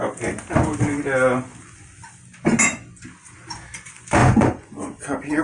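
Kitchenware being handled at a counter: a few separate knocks and clanks of metal and dishes, the loudest about four seconds in.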